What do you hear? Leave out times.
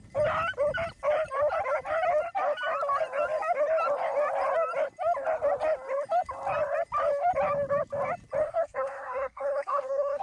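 A pack of beagles baying and yipping while they hunt a rabbit's trail, several voices overlapping.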